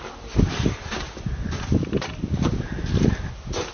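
Footsteps of a person walking across a barn's dirt floor: a series of irregular dull thumps.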